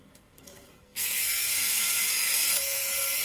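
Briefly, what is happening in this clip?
Power drill driving screws into laminated particleboard to fix a pull-out shelf to its metal drawer slides.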